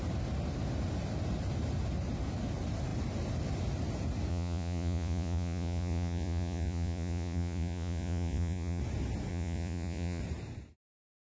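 Water pouring through a dam's open spillway gates: a loud, steady rush with a deep rumble, which cuts off suddenly near the end.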